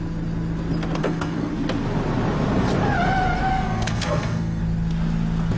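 Idling car engines make a steady low hum. A sharp knock comes just after the start, like a car door shutting, and a few lighter clicks follow. Past the middle, a held, slightly wavering higher tone lasts about a second and a half.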